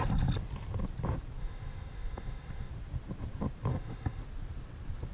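A small hooked fish splashing at the water's surface for about the first half-second, then faint scattered clicks and taps over a low wind rumble.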